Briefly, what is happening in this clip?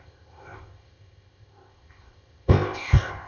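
Footsteps going down a staircase.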